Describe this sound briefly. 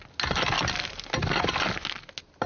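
Metal-headed digging tool chopping into stony ground, striking and scraping rocks while loose rubble clinks and clatters in repeated bouts.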